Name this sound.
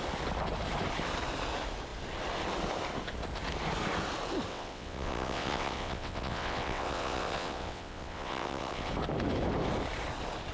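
skis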